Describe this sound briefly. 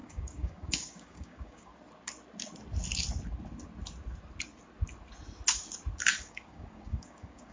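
Two people eating phuchka (pani puri): crisp puri shells cracked open with a finger, filled and crunched, with chewing and moist squishing in between. Short irregular clicks and crackles throughout, with light knocks of fingers and bowls on the table.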